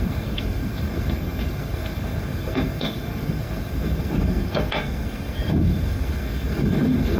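Hands working a ball of dough on a floured countertop, with two pairs of sharp knocks on the counter about three and five seconds in. Near the end a wooden rolling pin rolls over the dough in soft, low strokes.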